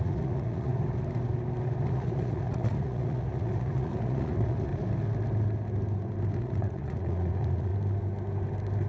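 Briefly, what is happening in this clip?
Motorcycle engine running steadily at road speed.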